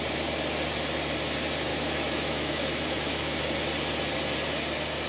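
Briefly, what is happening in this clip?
Large sawmill band saw running steadily, with a constant low hum and machine noise, as timber is fed through the blade.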